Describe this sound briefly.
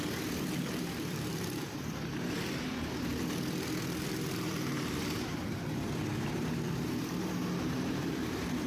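Motorcycle engine running steadily as the bike laps the inside of a wooden wall-of-death drum, its sound pulsing slightly with each circuit.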